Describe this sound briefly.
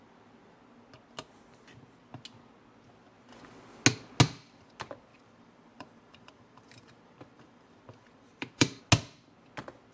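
Hammer tapping a cylindrical driver to seat a press-fit part in an aluminium motorcycle crankcase half. It gives a dozen or so sharp taps, irregularly spaced, some in quick pairs.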